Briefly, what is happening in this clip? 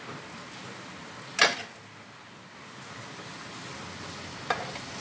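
A metal spatula scraping and clanking against a steel wok in irregular strokes as fried rice is scooped out into a bowl, over a faint sizzle from the hot wok.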